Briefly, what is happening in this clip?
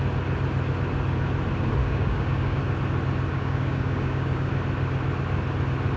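A machine running steadily with an unchanging low drone and hum.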